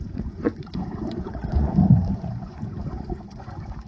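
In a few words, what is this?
underwater water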